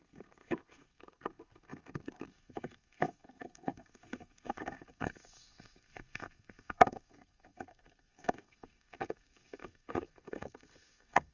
Fraissinet-de-Lozère, France - Granite stones
The Lozere mounts. This desertic area is made of granite stones. It's completely different from surroundings. Here, I'm playing with the stones, in aim to show what is different with it. As I want to show it screechs a lot, I hardly scrub stones.
Mas-d'Orcières, France